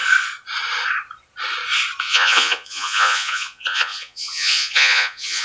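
Breathy, whisper-like voice sounds in short broken runs, without any low voiced pitch.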